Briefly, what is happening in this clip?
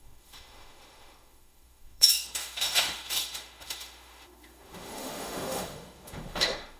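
Household handling noises: a series of knocks and clatter, like doors, drawers or cupboards being opened and shut, with two longer rustling, scraping stretches.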